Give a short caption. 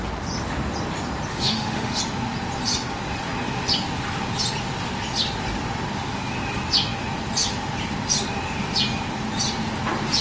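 Small birds chirping in short, high calls.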